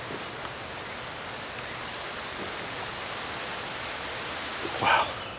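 A steady, faint outdoor hiss. Near the end come two short, loud cries with bending pitch, the second one the loudest.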